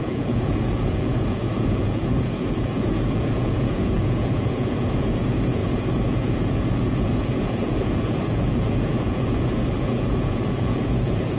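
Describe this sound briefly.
Steady low rumble of tyre, wind and engine noise heard inside a car cabin while driving along an expressway.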